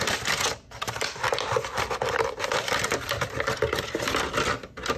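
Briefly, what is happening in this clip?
Thin plastic sheeting crinkling and scraping against a transmission clutch drum as hands push a piston and its lip seal down past it. It is a rapid, uneven run of small clicks and rustles with a few short pauses.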